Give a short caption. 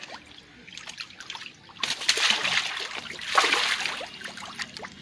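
Water splashing around a mesh keep net of caught catla, the fish stirring in the shallow water.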